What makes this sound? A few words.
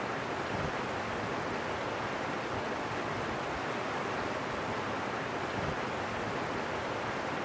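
river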